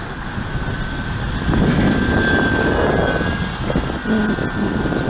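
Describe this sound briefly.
Electric motor and propeller of an E-flite P-51 Mustang ASX radio-controlled model plane whining thinly in flight at a distance, the pitch sliding slightly as it passes.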